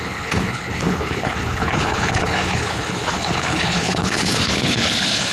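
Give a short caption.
Ford pickup truck driving away over a muddy, slushy dirt lot.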